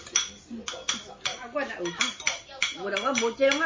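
Metal spoons clinking against a stainless-steel pot and ceramic bowls: a quick run of sharp clinks, about three a second. Voices talk over the last second or so.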